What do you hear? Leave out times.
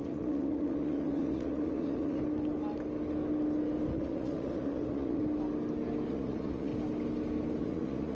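Canal tour boat's engine running steadily as the boat moves slowly along the canal, a low, even hum.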